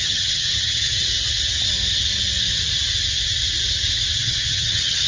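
Steady high-pitched drone of insects, unbroken, with a low rumble underneath.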